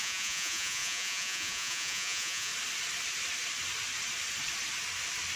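Beef cubes sizzling steadily in a frying pan, left unstirred to brown in oil and the juices they have released.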